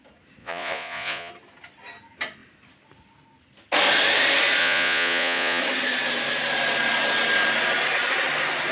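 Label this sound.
power tool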